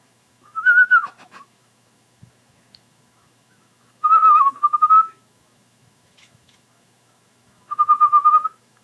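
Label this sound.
whistling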